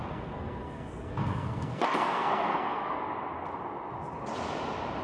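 One sharp crack of a racquetball strike about two seconds in, ringing through the enclosed court, with a smaller knock just before it, over steady background noise.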